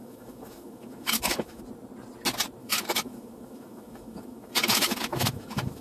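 A child coloring with crayons: short scratchy strokes of crayon on paper, four brief bursts, mixed with the clatter of crayons being picked out of a plastic bin.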